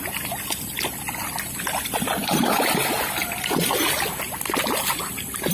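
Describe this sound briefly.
Fish splashing and slapping at the pond surface as they snatch feed pellets, in irregular sharp splashes.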